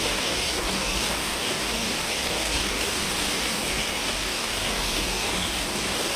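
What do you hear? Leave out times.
Steady rushing of a stream's flowing water.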